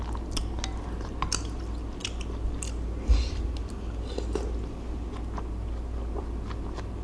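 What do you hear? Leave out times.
Close-miked chewing of bakso meatballs with crunchy bone bits: wet mouth sounds and many short sharp clicks and crunches at irregular intervals.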